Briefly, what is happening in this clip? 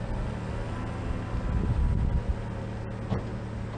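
A steady low mechanical hum, like a vehicle engine running.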